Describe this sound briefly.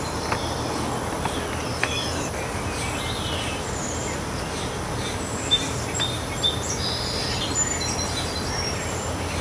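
Steady outdoor background noise with scattered short, high bird chirps and calls, and a few sharp clicks.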